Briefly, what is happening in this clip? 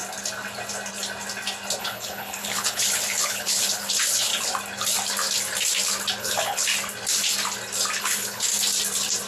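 Water splashing and dripping as a person bathes.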